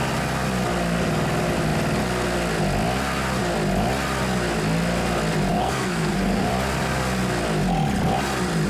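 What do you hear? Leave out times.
SIP two-stroke portable generator engine running unevenly, its speed rising and falling, while it is kept going on intake-cleaner spray. The owner takes this for a fuel blockage, with petrol only dribbling through to the carburettor.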